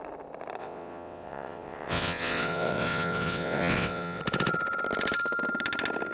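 Glass marbles rolling along a wooden Haba marble run track. About one and a half seconds in they start dropping onto the run's metal chime bars, giving a quick patter of clinks over bright ringing tones that hang on.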